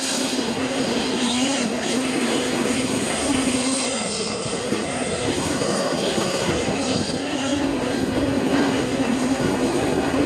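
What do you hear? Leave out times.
Double-stack intermodal well cars of a long freight train rolling past close by: a steady rolling rumble with clicks from the wheels and high squealing tones.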